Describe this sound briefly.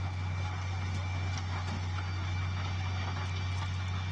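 Wirtgen WR 240 soil recycler and stabilizer working, its diesel engine running steadily: a deep, even hum with a constant rushing noise above it.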